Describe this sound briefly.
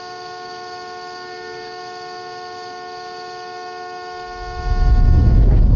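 A car horn sounds without a break in one steady multi-note chord.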